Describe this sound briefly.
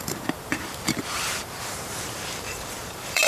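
Metal camp cookware clinking: a lid set onto a small cook pot and a metal spork knocking against the pot and lid. Scattered light clicks.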